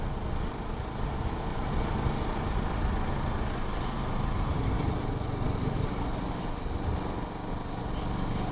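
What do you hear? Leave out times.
Motorcycle engine accelerating.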